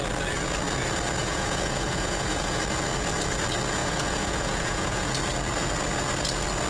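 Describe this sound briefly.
Steady loud rush of jet engine and airflow noise on a Boeing 777 flight deck, with a low hum under it and a thin high whine.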